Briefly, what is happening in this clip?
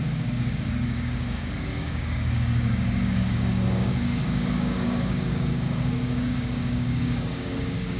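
A steady low engine hum whose pitch drifts a little.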